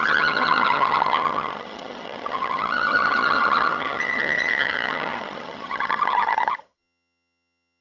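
Red panda (Ailurus fulgens) calling: a string of high, rapidly trilled, wavering calls, four or so in a row, that stops abruptly about six and a half seconds in.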